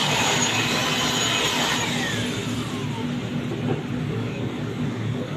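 Steady machine hum in a metal-casting workshop. A loud hiss dies away over the first three seconds, with a falling whine near the end of it.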